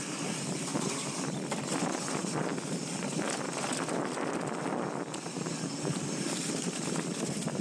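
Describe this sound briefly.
Mountain bike being ridden along a rough trail: tyres on the dirt and the bike rattling over the bumps, with a steady rushing noise and many sharp knocks.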